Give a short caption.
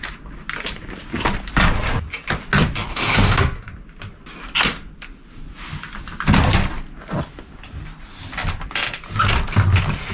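Pleated accordion door of a capsule room being unlatched and folded open, its panels clattering with dense clicks and knocks.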